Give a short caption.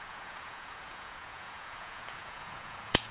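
Dead conifer twigs snapping as they are broken off by hand.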